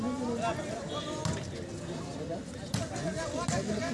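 A volleyball struck by players' hands during a rally, three sharp smacks about a second and a half, three seconds and three and a half seconds in, the last the loudest, over crowd voices.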